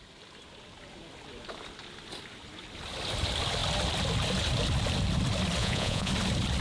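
Small artificial waterfall running down a stacked-stone wall into a fish pond: a steady water noise that comes in about halfway through, after a quiet first half.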